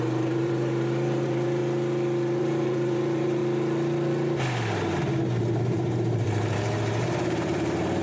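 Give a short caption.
Lifted Chevy mud truck's big-block V8 revving hard as its tires churn through deep mud, the engine note sagging and climbing back up again and again as it bogs and frees itself.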